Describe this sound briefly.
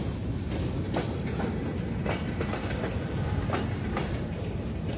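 Union Pacific local freight train rolling past, its wheels clicking over rail joints with a steady rumble.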